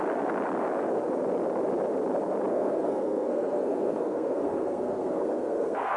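A steady rushing roar with no distinct tones. Near the end it changes abruptly to a brighter, higher hiss.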